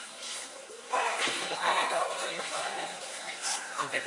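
A man speaking, after a quieter first second.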